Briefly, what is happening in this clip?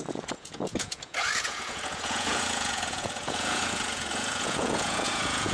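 Small motorcycle engine starting and running as the bike rides off. The sound drops and rises abruptly a few times.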